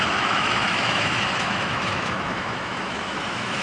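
Road traffic passing close by at a busy intersection: a steady rush of car tyres and engines that eases off slightly toward the end.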